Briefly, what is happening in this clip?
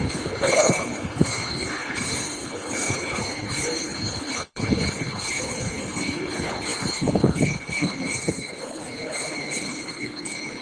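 Kirtan with small hand cymbals (kartals) ringing steadily over a murmur of voices and low thuds.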